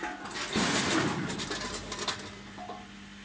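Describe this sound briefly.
Multihead weigher running: vegetable chunks clattering through its dimpled stainless-steel hoppers in three loud bursts, with sharp metal clicks in between, over a steady machine hum.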